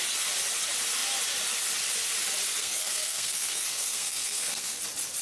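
Maltese ground-firework wheel burning with a loud, steady hiss as its fountain charges spray sparks, breaking into quick crackles near the end.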